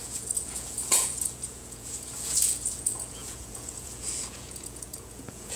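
A dog moving about, making a few short scuffling and rustling noises.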